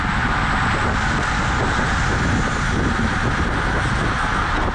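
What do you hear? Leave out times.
Steady, loud wind rush on the microphone of a camera riding along on a racing bicycle at speed.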